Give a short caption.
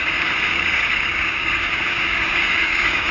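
Wind rushing over a camera mounted on the outside of a moving car, over a steady road and engine drone.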